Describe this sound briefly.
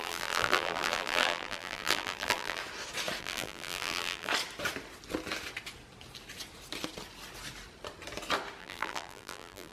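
Paper and card handling.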